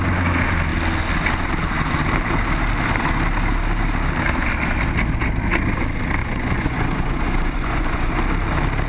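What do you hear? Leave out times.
Onboard sound of a Briggs & Stratton four-stroke kart engine running at racing speed. Its note rises and falls as the throttle opens and closes through the corners.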